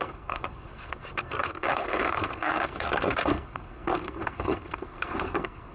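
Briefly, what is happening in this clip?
Scattered clicks, knocks and plastic rattles from handling a boxed Seaflo water pump and lifting it out of its clear plastic packaging tray.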